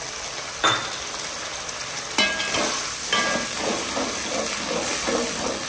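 Sauce sizzling in a hot aluminium kadai as water goes in, then a perforated metal ladle stirring and scraping the pan, knocking sharply against it three times, the first about half a second in.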